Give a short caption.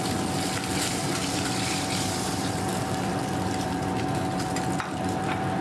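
Katla fish pieces frying in hot oil in a kadai, a steady sizzling hiss, with a steady hum underneath.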